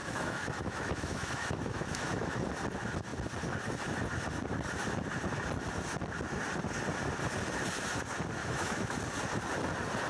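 Pakistan Railways goods train's wagons rolling past close by: a steady rumble and rush of wheels on rail, with wind on the microphone.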